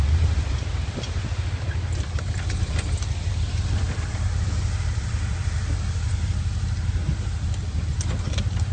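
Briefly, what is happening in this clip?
Car heard from inside the cabin, driving slowly along a rough dirt road: a steady low rumble of engine and tyres that swells now and then, with occasional knocks and rattles from the bumps.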